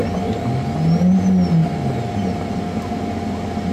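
A click, then the resin printer's auto-feed air pump running with a steady hum. About a second in, a low tone swells up and falls back over about a second, the loudest sound here.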